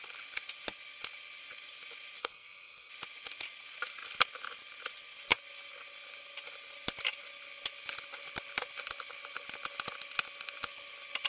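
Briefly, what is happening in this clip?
Scattered small clicks, taps and rustles of gloved hands handling electrical wire and a screwdriver while wiring breaker and inverter terminals, over a faint steady tone.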